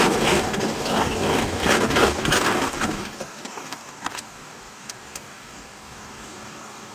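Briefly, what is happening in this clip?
Repeated attempts to start a 1981 VW Rabbit's turbocharged diesel engine that has sat for about four months. The engine is cranked in three bursts with quiet pauses between them.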